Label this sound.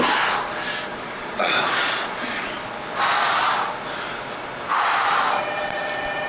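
breathing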